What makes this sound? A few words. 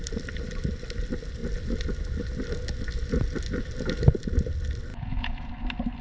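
underwater ambience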